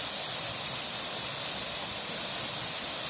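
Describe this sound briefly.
Steady rush of a waterfall plunging into a pool, with a constant high-pitched whine running over it.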